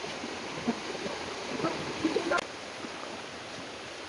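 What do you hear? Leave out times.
Shallow rocky stream running steadily, with a few scattered footsteps and rustles on top.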